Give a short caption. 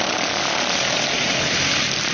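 A pack of minidwarf race cars' small engines running together at pace speed, a steady wall of engine noise with pitches wavering up and down as the cars circle the track.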